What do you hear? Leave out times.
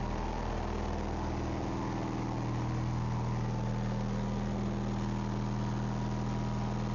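MTD garden tractor's engine running steadily, left to run so the oil warms up before it is drained.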